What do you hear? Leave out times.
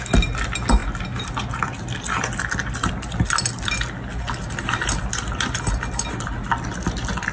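A Shiba Inu eating dry kibble from a slow-feeder bowl: a run of quiet, irregular crunches and clicks as it chews.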